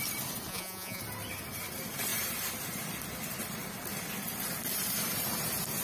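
Dried jujubes (kul) dropped by hand into jaggery syrup in a metal wok, with soft splashes twice, about one and a half seconds in and again about four and a half seconds in, over a steady outdoor hiss.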